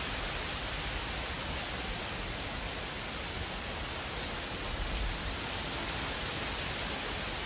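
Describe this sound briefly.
Heavy rain and hail falling steadily, an even, dense hiss with no single strikes standing out.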